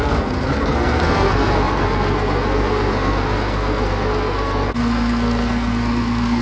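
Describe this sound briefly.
Engine running after being turned over with its clogged fuel filter freshly cleaned, run to see whether more debris comes through from the dirty tank.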